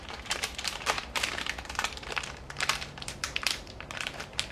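Plastic packaging crinkling, with many small irregular clicks and rustles, as hands pick soft glow beads out of their packet.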